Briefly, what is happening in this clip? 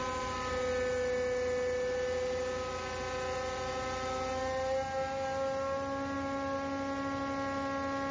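Rexroth A4VG125 hydrostatic axial-piston pump running on a test stand at about 1,790 rpm.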